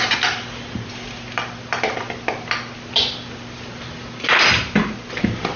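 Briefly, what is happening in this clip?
A metal measuring spoon clinking and scraping against a small container as a dry baking ingredient is scooped and levelled. It comes as a string of short sharp clicks.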